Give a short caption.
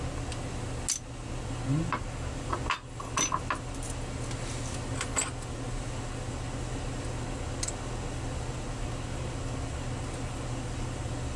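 Small metal padlock parts clinking and clicking as a steel-bodied padlock is taken apart by hand: the shackle and loose pins are handled and set down in a wooden parts tray.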